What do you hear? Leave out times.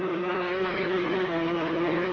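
A pack of Formula Ford 1600 racing cars running hard, several Ford Kent 1.6-litre four-cylinder engines at high revs overlapping.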